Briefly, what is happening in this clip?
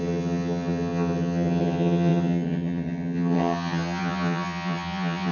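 Bench-mounted two-stroke chainsaw at full throttle cutting branches.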